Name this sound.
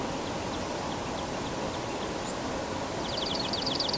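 bird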